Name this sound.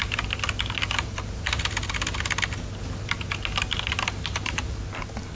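keyboard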